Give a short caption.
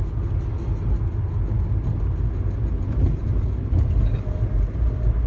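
Steady low rumble of road and engine noise from a car cruising on a highway, heard from inside the cabin.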